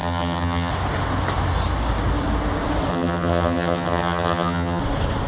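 Steady rumble of running machinery, with a faint low hum that comes in about one and a half seconds in and fades near the end.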